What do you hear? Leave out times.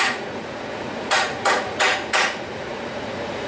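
Chipping hammer striking a freshly stick-welded steel workpiece to knock off the weld slag.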